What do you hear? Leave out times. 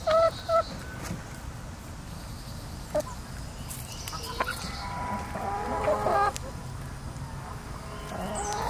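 Backyard hens clucking and calling as they feed.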